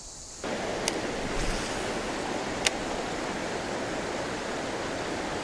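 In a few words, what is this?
river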